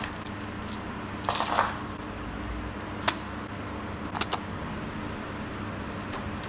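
Handling a small cardboard box of exercise dice and its instruction card: a short paper rustle about one and a half seconds in and a few sharp clicks and taps, over a steady background hum. The sound drops off suddenly near the end.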